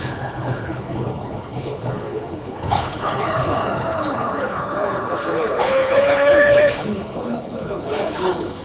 Rahba Kedima, Medina, Marrakesch - animal market
loads of chickens and roosters, strong smell and sound. not totally sure about the location though... it's difficult to navigate and remember landmarks in the dense Medina.
(Sony D50, OKM2)
Marrakesh, Morocco